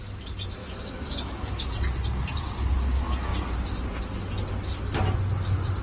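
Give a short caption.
Scattered crackles and pops over a low steady rumble, from an outdoor cooking fire with a pot of hot cooking oil on it; a few sharper pops stand out.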